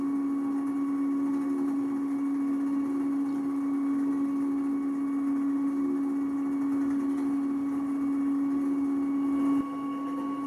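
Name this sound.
stepper motor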